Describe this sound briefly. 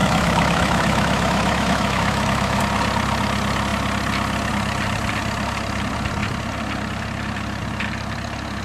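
Ferguson TEF-20's four-cylinder diesel engine running steadily as the tractor pulls a springtine grass harrow, fading gradually as it moves away.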